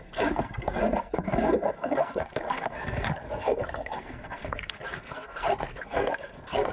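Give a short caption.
Repeated rasping scrapes of a boat hull's underside being scrubbed clean of fouling below the waterline, with water sloshing. The camera is underwater, so the sound is muffled.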